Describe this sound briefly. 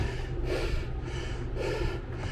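A man breathing hard and fast, panting in quick repeated breaths while recovering from an intense burpee and double-under workout.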